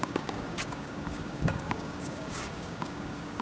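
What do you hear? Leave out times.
Sounds of a hard tennis court between points.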